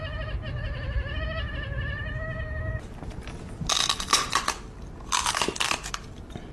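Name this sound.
cat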